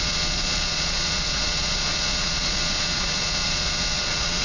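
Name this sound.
electrical hum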